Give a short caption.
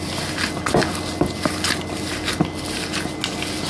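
A sticky burger mixture being kneaded by hand in a stainless-steel bowl: faint soft squishes and small clicks over a low steady hum.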